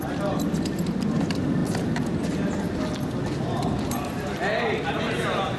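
Indistinct voices, strongest in the last two seconds, over a steady low rumble and scattered short clicks.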